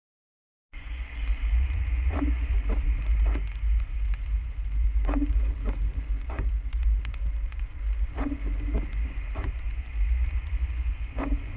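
Car cabin noise picked up by a dashcam: a steady low rumble of tyres and road on a wet, slushy highway, with the windshield wipers sweeping about every three seconds, each pass a few clicks and a thump. The sound is cut out for about the first second.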